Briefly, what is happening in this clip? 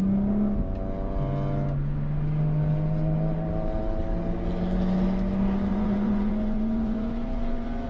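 2017 BMW M240i's turbocharged 3.0-litre straight-six revving hard on track. The pitch climbs under acceleration and drops sharply at lifts and gear changes, with a few quick upward blips of revs between them.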